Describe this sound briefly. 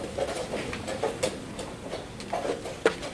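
Wooden chess pieces being set down on boards and chess clocks being pressed in a tournament hall: a steady scatter of irregular sharp clicks and knocks from many boards at once.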